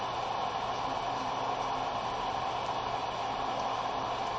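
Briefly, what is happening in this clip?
Steady rushing noise with a low hum underneath, unchanging throughout: the background noise of a computer microphone left open during a screen recording.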